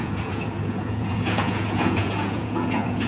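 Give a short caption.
Diesel engine of a tandem-drum road roller running steadily with a low, even hum, its drum vibration not yet switched on. A few brief high-pitched tones sound over it.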